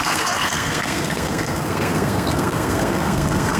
Ploumanach, Port, France - Waves carryings a bunch of Sea Shells
Dans un coin du port, des petites vagues ont ramassés des coquillages.
Waves carryings a bunch of Sea Shells in an enclosure of the port.
/Oktava mk012 ORTF & SD mixpre & Zoom h4n